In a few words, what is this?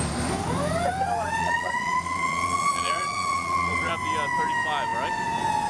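siren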